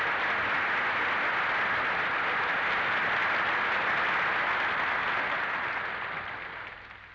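Studio audience applauding, steady and then fading out over the last two seconds.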